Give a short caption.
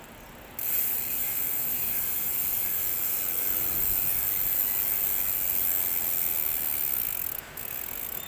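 Mountain bike's rear freewheel hub ticking steadily as the bike coasts.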